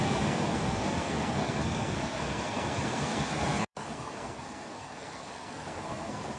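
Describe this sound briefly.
Calm sea surf, a steady rush of waves mixed with wind on the microphone.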